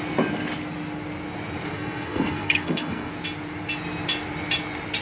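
Steady hum of running machinery, with a fixed low drone. From about halfway, a run of sharp ticks sounds over it, roughly two a second.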